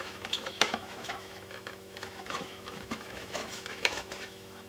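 Cardboard lens box being opened by hand: a sharp scrape of the box flap at the start, then scattered light taps and rustles of cardboard and paper inserts.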